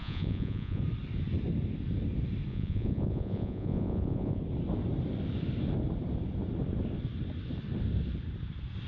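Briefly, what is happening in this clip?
John Deere tractor pulling a trailed mower, engine and mower running steadily with a faint high whine, under heavy wind buffeting on the microphone.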